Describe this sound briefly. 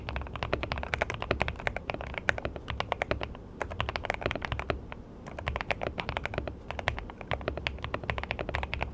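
Fuhlen H75S mechanical keyboard with lubed KTT Strawberry linear switches, fully foamed and tape-modded, with PBT keycaps, typed on fast and continuously. A dense stream of key clacks with a few short pauses.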